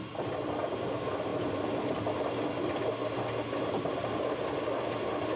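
Snail-shaped monorail car running along its track, heard from inside the car: a steady mechanical rattle and rumble with fine rapid ticking.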